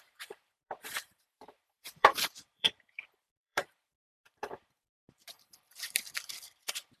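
Plastic packaging rustling and crinkling in short, irregular bursts as a subwoofer is pulled out of its bag and a wrapped part is unwrapped, with one louder knock about a third of the way in.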